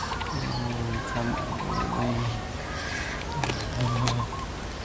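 A low, murmuring human voice with short, high, arching squeaky calls from a baby monkey being hand-fed fruit. A sharp click comes near the end.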